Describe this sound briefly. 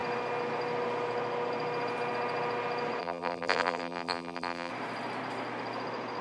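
Metal lathe running with a large twist drill fed from the tailstock into a workpiece in a four-jaw chuck: a steady motor and gear hum with a whine.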